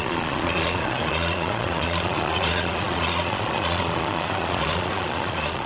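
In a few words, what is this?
tractor engine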